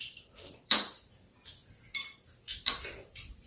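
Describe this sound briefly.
Chopsticks and spoons clicking and clinking irregularly against bowls and a metal serving tray during a meal.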